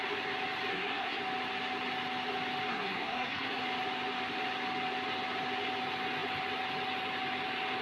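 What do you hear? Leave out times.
Steady background hum and hiss with a constant thin whine, unchanging throughout; the knife cutting the soft steamed rolls makes no distinct sound.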